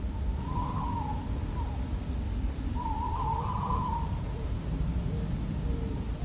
Fen Covert, Halesworth, UK - Tawny owl in the darkening wood
Walking back at dusk through the marshy, spooky wood, I move quickly hoping to outrun the mosquitoes. Planes are always overhead and crows crow in the tree tops. Suddenly I hear an owl and stop. The call gets closer and all at once a dark shape flies across my path and zigzags away into the darkness between the trees. Maybe it was a trick of the fading light but it was much bigger than I expected. Western Europe is losing its bird populations fast. For future listening I want to be able to hear them still.
18 July 2018, ~21:00